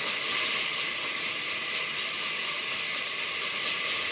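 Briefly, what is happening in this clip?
Sawmill band saw cutting lengthwise through a thick timber plank: a loud, steady, high-pitched hiss and whine of the blade running through the wood.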